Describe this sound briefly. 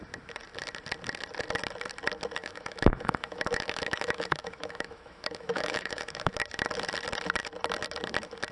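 Heavy cloudburst rain, a dense crackling patter of raindrops that sounds like popcorn over an open fire. It swells and eases in strength.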